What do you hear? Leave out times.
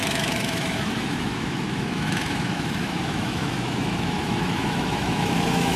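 Small petrol go-kart engines running steadily on the track, a lawn-mower-like buzz whose pitch shifts a little as the karts speed up and slow down.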